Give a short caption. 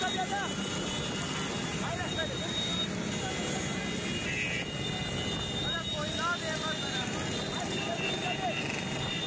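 Engines of vehicles running in a loud, steady din.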